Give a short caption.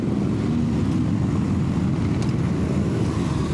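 A steady stream of motorcycles riding past, many engines running together, with single bikes revving and rising in pitch as they go by, and a few cars passing among them.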